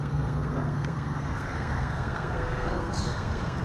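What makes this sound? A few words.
traffic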